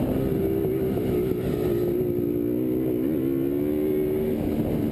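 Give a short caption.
Yamaha Blaster quad's two-stroke single-cylinder engine being ridden hard, heard from the seat: its pitch climbs and drops back over and over as the throttle is opened and closed.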